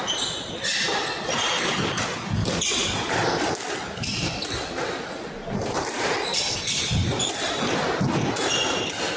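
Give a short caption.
Squash rally: the ball smacking off rackets and the court walls in quick irregular strikes, with rubber shoe soles squeaking on the wooden court floor.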